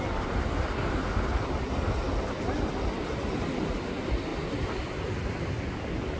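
Wind buffeting a phone microphone over the steady wash of breaking surf.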